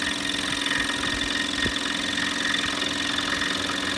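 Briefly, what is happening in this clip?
Benchtop scroll saw running steadily, its fine blade cutting through a wood board.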